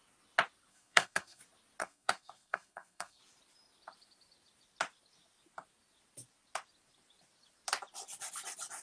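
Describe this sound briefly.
Drawing on paper with pen and brush.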